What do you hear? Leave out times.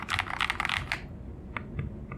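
Typing at stock on an Akko PC75B mechanical keyboard: factory-lubed Akko Wine Red switches on a 1.5 mm polycarbonate plate, capped with thick JDA-profile dye-sub PBT keycaps.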